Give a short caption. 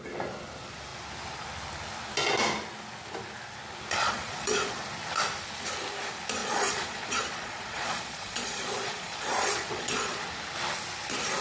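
A metal spatula stirring and scraping vegetables around an iron kadai, over a steady sizzle of frying.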